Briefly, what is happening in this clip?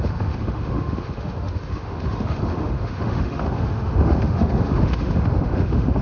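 Wind buffeting the microphone from riding along at speed, a steady low rumbling noise.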